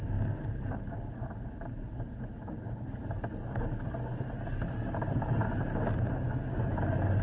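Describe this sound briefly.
Steyr-Puch Haflinger off-road vehicle's air-cooled flat-twin engine running as it drives over rough dirt tracks, with occasional knocks from the bumpy ground.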